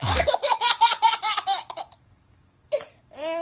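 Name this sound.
baby laughter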